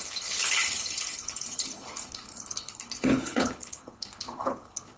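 Whole spices (cardamom pods and cinnamon) sizzling in hot oil in a frying pan. The high hiss fades during the first second or so, leaving scattered small crackles.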